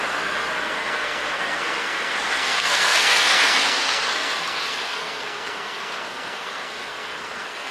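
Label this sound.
waves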